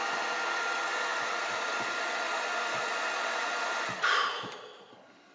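Heat gun blowing steadily with a faint whine while shrinking heat-shrink tubing over motor leads. It is switched off about three and a half seconds in and its fan winds down, the whine falling away.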